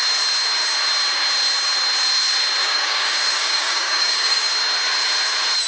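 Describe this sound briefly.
Temco Super Pinto jet trainer's turbojet engine running at taxi power: a steady jet roar with a high whine on top.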